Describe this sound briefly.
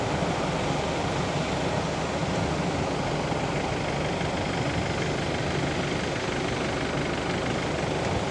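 Siemens overburden spreader and its conveyor belts running, a steady mechanical drone with a low hum, as the discharge boom dumps spoil.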